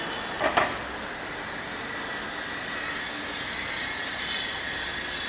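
City street traffic at an intersection: a steady wash of passing electric scooters and cars, with a short, louder double sound about half a second in.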